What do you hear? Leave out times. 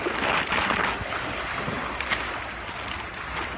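Waves washing on a pebble shore, with wind gusting on the microphone.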